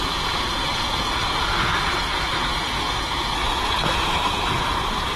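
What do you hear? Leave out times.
Small river flowing over a shallow riffle: a faint, steady rush of running water.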